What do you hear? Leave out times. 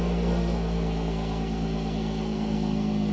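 Mercedes-AMG C43 (C450 4Matic) 3.0-litre twin-turbo V6 idling after a cold start, heard at the exhaust tips.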